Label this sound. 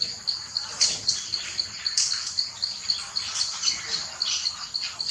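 insect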